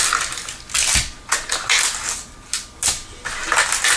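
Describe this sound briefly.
Foil-wrapped trading card packs and their cardboard hobby box being handled: irregular crinkling and rustling with short clicks and taps as the packs are pulled out and stacked.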